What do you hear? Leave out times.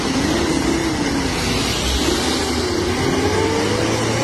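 Large buses' diesel engines running hard as one bus overtakes the other, the engine pitch rising and falling continuously, over steady road and wind noise.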